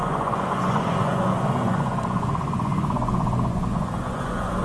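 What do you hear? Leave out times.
Steady rumbling ambient drone from an immersive installation's soundtrack.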